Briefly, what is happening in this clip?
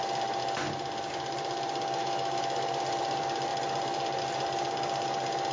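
Cine film projector running.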